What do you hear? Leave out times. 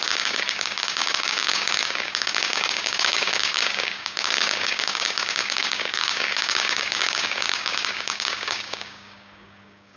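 Weco Color Engine firework fountain: a faint hiss of the spraying fountain.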